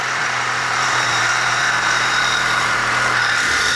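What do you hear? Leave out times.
Xenon CDJS1845 18V cordless jigsaw with a metal-cutting blade sawing through 1.2 mm steel hollow tube.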